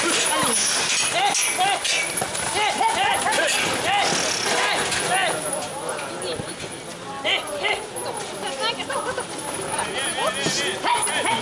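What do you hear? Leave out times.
Background voices of people talking and calling out, too distant to make out, around a ranch-sorting pen.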